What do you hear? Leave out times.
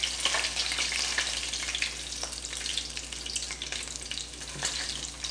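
Battered blue runner fillets frying in hot oil in a pan: a steady crackling sizzle with scattered small pops.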